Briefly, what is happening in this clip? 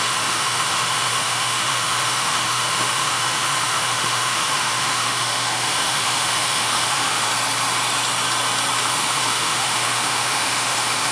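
Stationary disc sander running with a steady motor hum.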